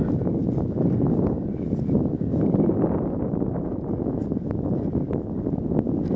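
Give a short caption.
Husqvarna dirt bike engine running at low revs, heard muffled with wind noise on the helmet mic. A scatter of knocks and rattles comes through as the bike rolls over rough ground.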